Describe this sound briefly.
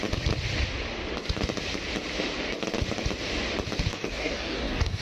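Aerial fireworks bursting overhead in rapid succession: a continuous volley of low booms and many sharp crackling pops.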